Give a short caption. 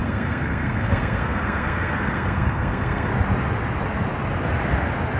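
Diesel locomotive engine running with a steady low rumble.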